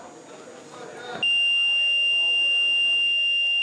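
Match timer buzzer sounding one loud, steady high tone for about two and a half seconds, starting about one and a half seconds in and cutting off suddenly: time is up in the grappling match. Shouting voices come before it.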